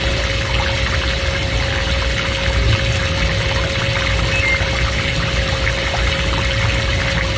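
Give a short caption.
Swimming pool fountain jet splashing steadily into the pool water, with a faint steady tone alongside.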